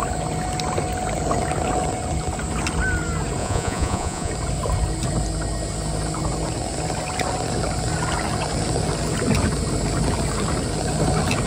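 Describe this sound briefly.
Kayak moving over a calm river: a low, steady rumble of water and motion.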